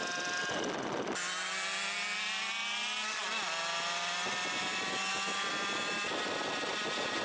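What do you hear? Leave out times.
Moped engines running at speed, their pitch drifting up and down.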